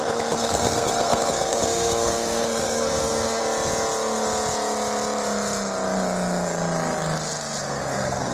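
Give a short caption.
Green John Deere tractor's engine pulling a weighted sled under full load.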